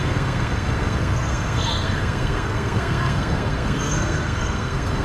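City street traffic of motorbikes and cars, a steady low rumble. A few brief high-pitched chirps stand out over it, about one and a half seconds in and again near the end.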